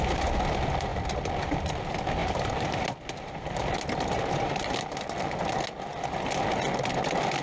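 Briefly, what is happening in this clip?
Heavy storm rain beating down, a steady hiss made up of countless small hits.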